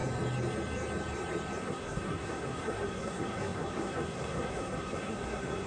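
Cylinder-head machine running as its spindle cutter machines a valve guide down on the outside, making a shelf for a positive-type valve seal: a steady whine over a constant hiss.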